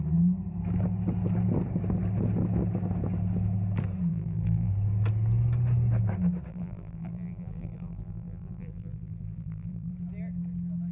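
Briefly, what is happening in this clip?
Lifted Jeep Grand Cherokee WJ on 42-inch tyres crawling a steep rock climb: the engine revs up and down in repeated surges.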